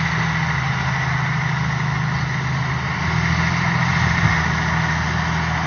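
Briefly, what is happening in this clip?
Valtra T174's 7.4-litre six-cylinder diesel engine running steadily under load while pulling a five-furrow reversible plough through the soil.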